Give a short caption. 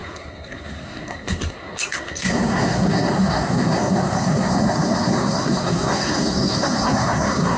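Handheld butane torch.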